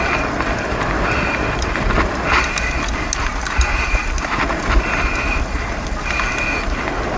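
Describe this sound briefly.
Mountain bike rolling fast over a rough forest track behind a pulling dog: steady tyre noise and low wind rumble on the microphone.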